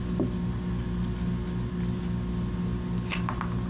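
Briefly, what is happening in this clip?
Scissors cutting Dyneema line: a couple of faint clicks early on.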